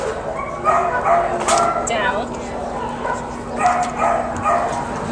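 Dogs yipping and barking in short bursts of bending pitch, mixed with indistinct voices.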